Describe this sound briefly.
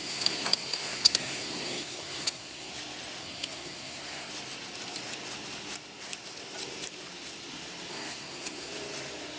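Hands coiling a thin tachometer pickup wire around a rubber spark plug lead: light rubbing and small clicks of wire being handled.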